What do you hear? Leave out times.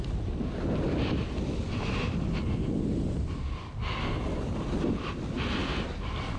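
Wind buffeting the microphone while a Jones Hovercraft splitboard rides down snow, the board's edge hissing and scraping through the snow in several turns.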